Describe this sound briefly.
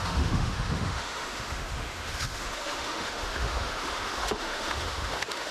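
Water rushing and splashing through a breach torn in a beaver dam, a steady hiss of flow. A gusting low rumble of wind on the microphone comes and goes, with a few sharp clicks.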